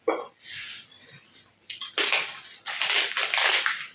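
Crunchy pork scratchings being chewed: a short crunch just after the start, then a run of crunching chews in the second half.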